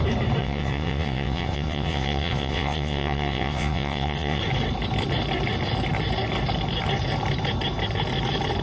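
Single-serve K-Cup coffee maker brewing: a steady low hum and hiss with faint crackling as hot coffee trickles into a glass mug.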